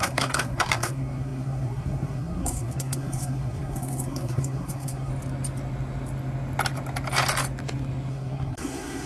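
Coins clinking as they are dropped by hand into a vending machine's coin changer tubes to top up its change, in three short bursts of clinks. A steady low hum runs under them and stops suddenly near the end.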